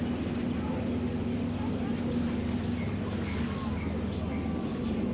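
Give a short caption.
Tour boat's engine running steadily at higher speed as a low drone, over rushing, splashing water from the river's water jets.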